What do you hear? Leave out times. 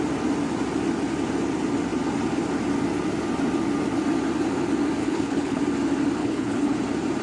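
Tractor-driven mobile rice mill running steadily: the tractor's engine drives the huller and double polisher through belts and pulleys. A constant, unbroken machine drone with a faint steady high whine.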